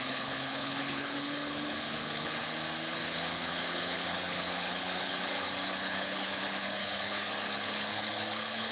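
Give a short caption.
International 886 super stock pulling tractor's turbocharged diesel engine at full throttle through a pull.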